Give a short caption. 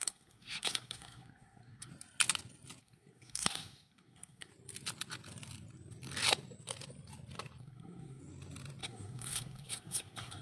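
Kitchen knife cutting and splitting fresh bamboo shoots: a run of crisp snaps, cracks and tearing as the stalks are slit and the sheaths pulled away.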